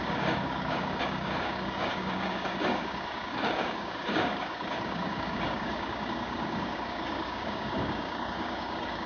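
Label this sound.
tractor engine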